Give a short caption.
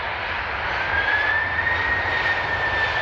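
Airbus Beluga transport aircraft's jet engines running loud on the runway.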